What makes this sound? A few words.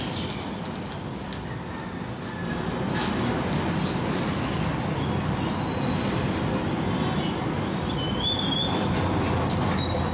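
birds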